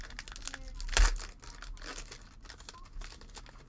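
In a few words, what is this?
foil wrapper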